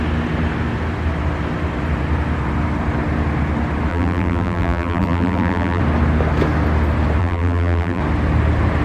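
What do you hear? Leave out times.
Road traffic with a steady low engine hum.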